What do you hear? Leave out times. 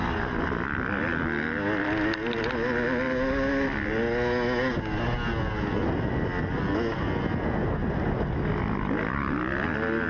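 Motocross bike engine revving hard, its pitch climbing and dropping again and again as the rider accelerates, shifts and backs off around the track.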